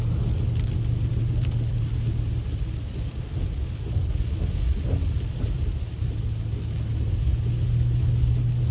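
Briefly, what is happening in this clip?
Inside a car driving on a rain-soaked road.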